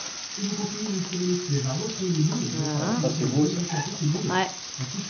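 Sausages and vegetables sizzling steadily on a hot plancha griddle, with low voices talking in the background.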